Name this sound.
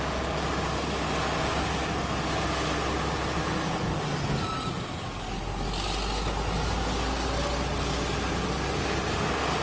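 bulldozer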